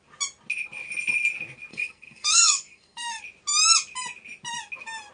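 A cocker spaniel chewing a squeaky toy: the squeaker lets out a string of short high squeaks, about eight, bunched more in the second half, with a thinner drawn-out squeal about half a second in.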